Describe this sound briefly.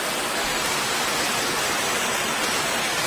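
Small waterfall pouring into a shallow rocky pool: a steady rush of falling water. The level shifts slightly a couple of times.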